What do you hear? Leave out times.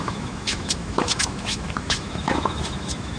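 Tennis rally on a hard court.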